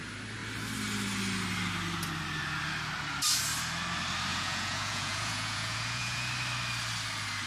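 Heavy truck engine running in street traffic, with a short sharp hiss of its air brakes about three seconds in.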